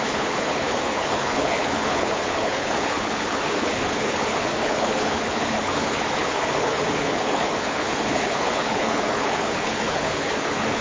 remscheid, eschbachtal: wasserwerk, gully - the city, the country & me: remscheid waterworks, gully
the city, the country & me: may 8, 2011